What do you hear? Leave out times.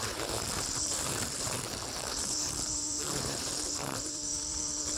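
Honda battery-powered brush cutter with a nylon line head running at speed with a high whine, the spinning line crackling as it strikes through long dry grass.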